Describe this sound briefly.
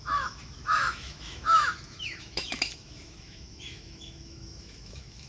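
A crow cawing.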